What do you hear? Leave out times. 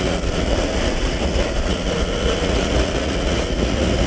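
Benelli 302R's parallel-twin engine running on the move, its pitch rising and falling with throttle and gear changes.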